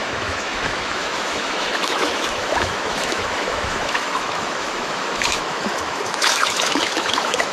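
Shallow river current running steadily around a wading angler, with a few small splashes in the second half.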